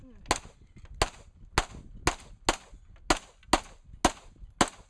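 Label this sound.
gunshot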